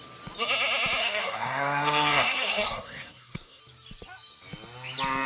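Farm animal calls: a sheep bleating twice in wavering calls, then a cow starting a long moo near the end. Light clicks are scattered throughout.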